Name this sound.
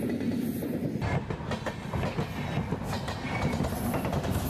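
passenger train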